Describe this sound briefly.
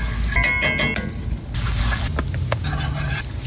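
Close-up cooking sounds: a rapid run of sharp taps early on the way through, food sizzling on a grill grate over live coals, and a wooden spoon scraping and stirring thick cheese sauce in a cast-iron skillet.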